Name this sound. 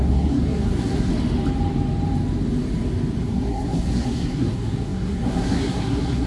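siren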